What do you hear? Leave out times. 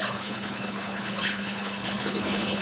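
Metal lathe running with a pinion gear spinning in its chuck: a steady hum from the motor and gearing, with the scraping noise of the cutting tool on the metal rising and falling.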